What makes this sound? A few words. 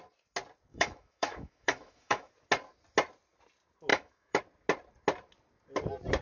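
tool strikes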